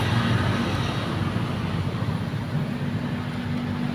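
A steady, low engine drone from an unseen motor, easing off slightly in level.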